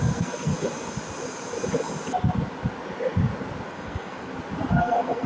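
Low, irregular rumbling and thudding noise on the microphone during a pause in speech, with a short hesitation sound near the end.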